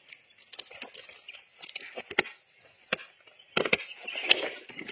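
Metal tyre chain on a motorcycle wheel clinking and rattling in short, irregular knocks as it is handled and fitted around the tyre.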